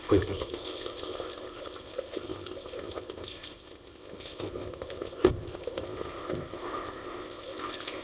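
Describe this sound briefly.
Paddle strokes swishing through river water from a small paddled boat.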